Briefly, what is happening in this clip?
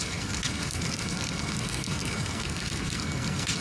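A fire crackling, a steady low rumble with scattered sharp pops.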